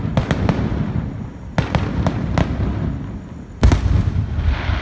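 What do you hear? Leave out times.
Aerial firework shells bursting.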